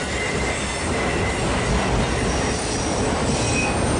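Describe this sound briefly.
Freight train of autorack cars rolling past close by: a steady rumble of steel wheels on rail, with high-pitched wheel squeal that comes and goes.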